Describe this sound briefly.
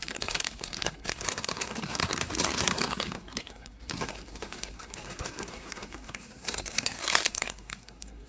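Plastic snack wrappers crinkling and rustling as hands open them and dig inside, in bursts.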